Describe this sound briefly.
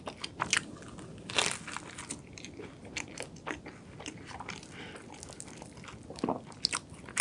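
Crunching and chewing of croffles, crisp croissant-waffle pastry, with many sharp crackles of the crust at each bite.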